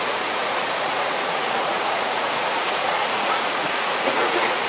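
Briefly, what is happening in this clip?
Steady roar of surf breaking on a sandy beach, with faint voices of a beach crowd now and then.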